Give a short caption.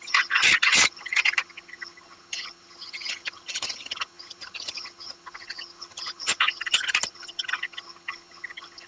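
Light clicks, knocks and scrapes of metal hardware being handled as a fence and clamps are set onto a steel drill press table.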